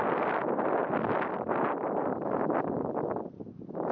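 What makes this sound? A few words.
wind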